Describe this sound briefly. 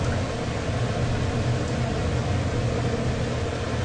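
Steady loud hum and whir of a kitchen machine running.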